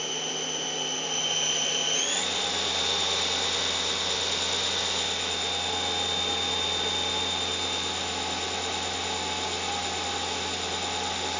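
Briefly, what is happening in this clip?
Makino RMC 55 CNC milling machine spindle running with a steady high whine.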